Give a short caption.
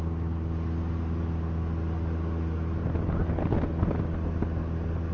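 Cessna 172's piston engine and propeller droning steadily at cruise, heard from inside the cabin.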